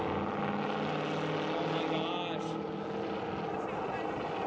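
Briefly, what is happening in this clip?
Car engine idling with a deep, steady rumble.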